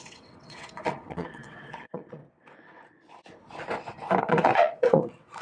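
A velvet-covered divider scraping and knocking against the sides of a jewellery box compartment as it is worked loose and pulled out, in irregular rubs and clicks that grow loudest near the end.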